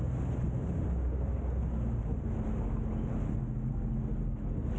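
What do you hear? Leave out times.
Sea-Doo GTX 300 personal watercraft running on open water: a steady engine drone with a constant low hum, mixed with wind rumble on the microphone and splashing water.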